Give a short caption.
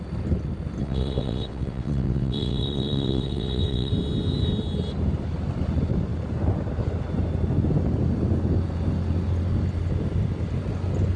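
Motorcycle engine running steadily at road speed, with wind rushing over the microphone. A horn beeps several times over it.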